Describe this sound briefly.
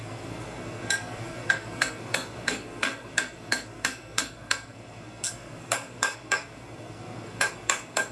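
Hand hammer striking red-hot steel bar stock on an anvil, bending it into a hook: clusters of quick blows, each with a short metallic ring from the anvil.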